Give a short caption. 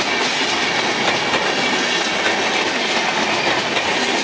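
Air-conditioned passenger coaches of an express train passing close by at speed, the wheels clattering over rail joints in a steady stream of clicks under a loud rush of noise.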